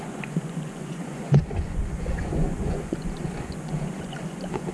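Muffled underwater ambience heard through a submerged camera, with scattered faint clicks and one sharp knock about one and a half seconds in, followed by a brief low rumble.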